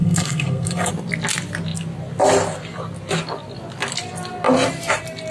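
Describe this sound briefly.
Wooden spatula stirring thick spinach gravy with paneer cubes in a steel pan: soft, irregular wet squelches and scrapes against the pan.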